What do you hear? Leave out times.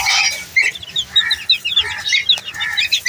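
A brood of Aseel chicks peeping continuously in high, short chirps, with a hen clucking now and then among them.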